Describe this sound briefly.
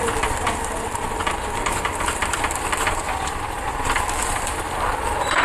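Semolina and vegetable batter cooking in oil in a nonstick pan, with a steel spoon scraping and spreading it and a faint crackling sizzle.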